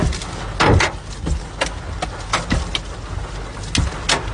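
Hailstones striking the car and its cracked windscreen in irregular sharp knocks, over the steady rumble of the car driving. The loudest hit comes about a second in.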